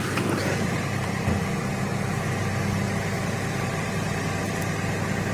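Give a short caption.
Detroit DD15 inline-six diesel engine of a Freightliner Cascadia truck idling steadily.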